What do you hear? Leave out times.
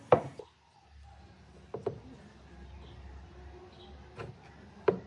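Scattered sharp clicks and knocks of a small speaker driver and hand tools being worked against a worn wooden speaker cabinet, as the driver is pried out of its mounting hole.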